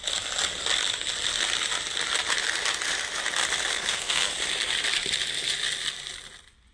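A car tyre slowly rolling over a row of crisp, honeycomb-shaped puffed snack pieces, crushing them with a dense, continuous crackling crunch that stops suddenly near the end.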